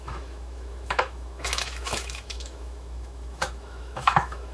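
A few light clicks and crinkles from a disposable aluminium foil pan as ravioli are set into it by hand.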